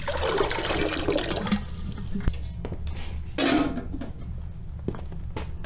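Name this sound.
water pouring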